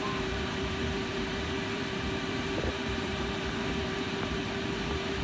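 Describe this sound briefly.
Steady drone of a boat's engine, a constant hum over a low rumble.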